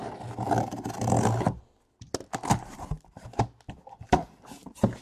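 Packing tape ripped off a cardboard shipping case, a buzzing tear lasting a little under two seconds, then a string of sharp cardboard knocks and rustles as the case is opened and the boxes inside are handled.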